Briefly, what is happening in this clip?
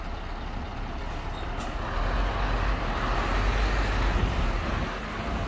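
Scania lorry's diesel engine running as the articulated truck creeps forward and pulls out onto the road.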